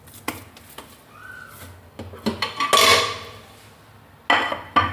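Ceramic dishes, a bowl and a plate, knocking against each other and the counter as they are handled. There are a few light clicks, one loud clatter with a short ring about three seconds in, and two sharp knocks near the end.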